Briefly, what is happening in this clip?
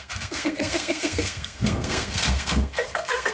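Puppies playing on a newspaper-covered floor: the paper rustles and crackles.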